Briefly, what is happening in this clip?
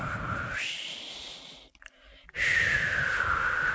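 A person whistling a series of long, breathy notes, about six of them with short gaps between, each sliding down in pitch and sometimes back up.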